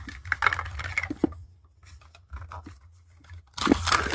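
Crinkling and rustling of the wrappers inside a Toy Mini Brands capsule as they are handled, then a louder burst of tearing near the end as a wrapper is ripped open.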